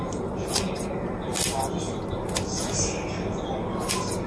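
Kitchen scissors snipping into bread dough: a few sharp clicks as the blades close, spaced irregularly about a second apart, one of them a quick double.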